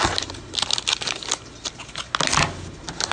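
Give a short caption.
Plastic packaging of inkjet cartridges crinkling and crackling as it is handled.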